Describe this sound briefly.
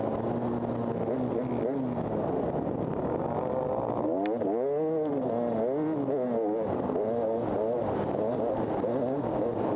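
Husaberg 300TE two-stroke enduro engine revving hard under load, its pitch rising and falling with the throttle.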